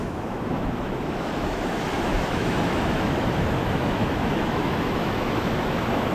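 Ocean surf washing up a sandy beach, a steady rush of breaking waves with some wind on the microphone.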